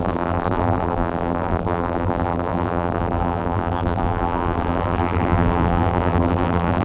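Steady outdoor background rumble with no train passing, with a few faint, short high-pitched chirps near the start.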